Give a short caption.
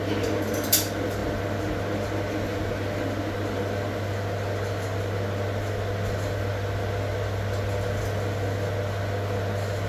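About eight sharp metallic clinks with a short ringing tone, metal pieces knocking together.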